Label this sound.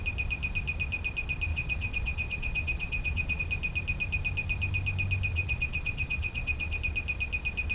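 electric unicycle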